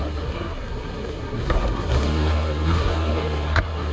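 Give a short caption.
Sport quad (ATV) engine running hard on a rough trail, the throttle opening and easing off over and over.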